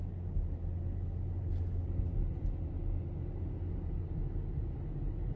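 Steady low rumble of a car driving, engine and tyre noise heard from inside the cabin.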